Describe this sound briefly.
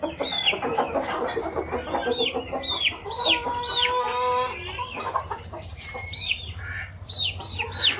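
Chicks peeping steadily in quick, high, falling notes.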